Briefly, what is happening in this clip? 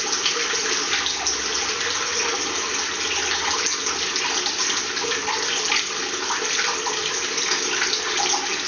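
Water running steadily from a chrome two-handle mixer tap into a ceramic washbasin, splashing near the open drain as it runs away.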